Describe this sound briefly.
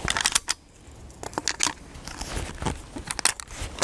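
Shotgun shells being loaded into a shotgun: a run of sharp metallic clicks and clacks.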